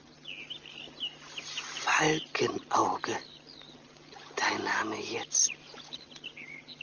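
A man's voice in three short, breathy bursts of halting, whispered sound, with faint bird chirps in the pauses between them.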